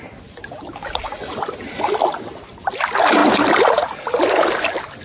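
Feet wading through shallow water in trail runners, sloshing and splashing with each step, louder from about two and a half seconds in.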